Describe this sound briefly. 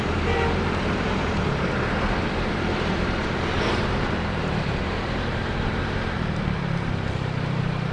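Yamaha scooter's small single-cylinder engine running as the rider pulls away and cruises, with a steady low hum.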